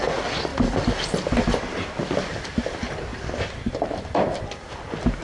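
Drinking glass and small objects handled on a paper board on a wooden floor: scattered light taps and clicks with clothing rustle, and one sharper knock about three-quarters of the way through.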